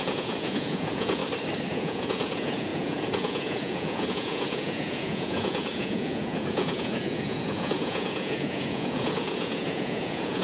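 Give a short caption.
Freight train cars rolling past close by, a loud steady rumble with the wheels clacking in an even rhythm as they cross the railroad diamond.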